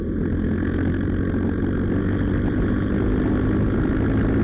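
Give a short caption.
Motorcycle engine running on the move, with a dense low rumble of wind and road noise.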